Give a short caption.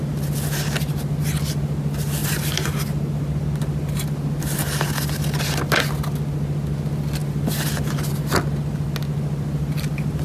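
Paper stickers, memo sheets and cardstock rustling and shuffling as they are handled and leafed through, in soft intermittent bursts. Several sharp clicks stand out.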